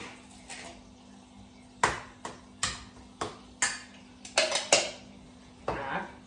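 A metal spoon scraping soft canned dog food out of a tin can and knocking against a stainless steel bowl: a dozen or so irregular short clinks and scrapes, over a faint steady hum.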